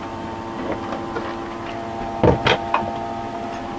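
Homemade pulse motor generator running with a steady hum of several tones, with three sharp clicks about two and a half seconds in as wires and clips are handled.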